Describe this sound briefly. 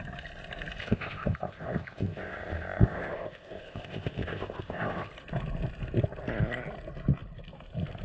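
Water gurgling and sloshing around an underwater camera, with many sharp clicks and knocks scattered through it over a faint steady hum.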